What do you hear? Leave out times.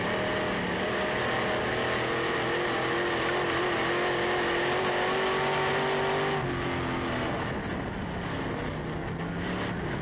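Sport modified dirt-track race car's V8 engine at racing speed, heard from inside the car.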